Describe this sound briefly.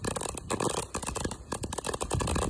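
Ground fountain firework burning: a steady hiss thick with rapid crackling from its spark shower, starting suddenly as it catches and running on without a break.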